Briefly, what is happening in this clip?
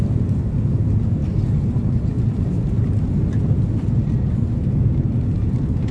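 Steady low rumble inside the cabin of an Airbus A330-300 on final approach: its Rolls-Royce Trent 772B engines running at approach power, with airflow over the extended flaps.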